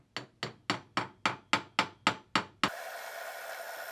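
The split nut on a homemade Gingery metal lathe's carriage skipping over the lead screw threads. It makes about a dozen sharp clicks, roughly four a second, getting louder, and they stop about two thirds of the way in. The skipping is a sign of a worn split nut, as the builder thinks.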